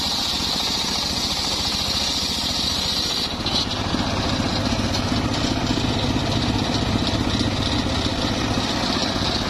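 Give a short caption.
Homemade bench-mounted circular saw running continuously as its large blade rips trembesi (rain tree) planks lengthwise. The cutting noise swells and eases in stretches as the boards are fed through.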